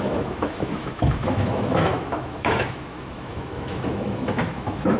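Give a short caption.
Kitchen cupboards and drawers being rummaged through: doors and drawers opening and shutting, with scattered knocks and clatter of dishes being moved.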